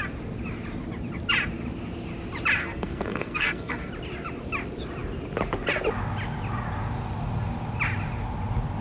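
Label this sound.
crow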